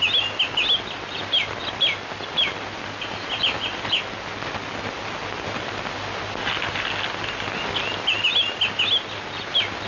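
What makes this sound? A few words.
bird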